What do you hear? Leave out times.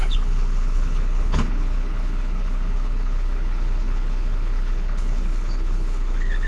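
Jelcz M121M city bus running, a steady engine drone and road noise heard from inside the passenger cabin.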